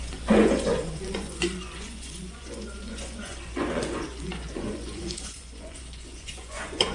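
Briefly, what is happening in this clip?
Pork belly sizzling steadily on a tabletop grill tray.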